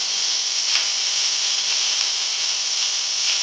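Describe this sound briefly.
Garlic, onion and shrimp paste (bagoong alamang) frying in hot oil in a wok: a steady sizzle with scattered pops and crackles.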